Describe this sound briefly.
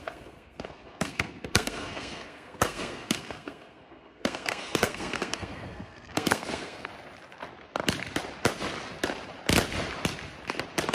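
Argento Funke Walküre firework compound, four 500 g cakes with 131 shots of 20 to 30 mm calibre, firing in a rapid, nearly continuous string of launches and bursting shells.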